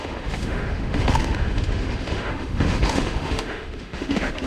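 Mountain bike riding fast down a rocky dirt trail: a steady rumble of wind on the camera microphone, with tyres crunching over dirt and rocks and the bike clattering irregularly over the bumps.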